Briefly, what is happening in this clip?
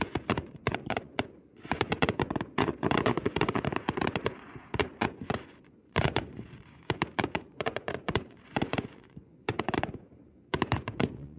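Fireworks display: a rapid, continuous barrage of aerial shells launching and bursting, with crackling and overlapping bangs.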